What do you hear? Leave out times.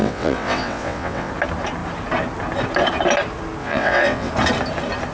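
Iron chain clinking and rattling against a metal baking tray as the tray is lowered into a tandoor: a string of separate metallic clinks and knocks.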